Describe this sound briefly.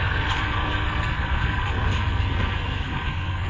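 Diesel freight locomotive's multi-note air horn sounding the grade-crossing signal.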